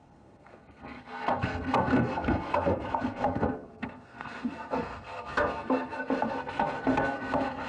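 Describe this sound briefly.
Wire brush scrubbing back and forth in the metal gasket channel of an outdoor wood furnace door, cleaning out soot and old gasket residue. It comes in four spells of rapid scrubbing.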